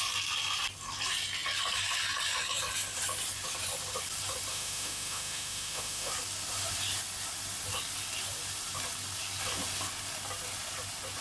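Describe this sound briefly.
Light clinks and taps of utensils.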